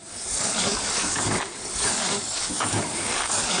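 Small antique vertical steam engine with a 4-inch bore and 6-inch stroke, running on compressed air rather than steam, its exhaust giving a rhythmic hiss that surges with each stroke, along with the clack of its moving parts.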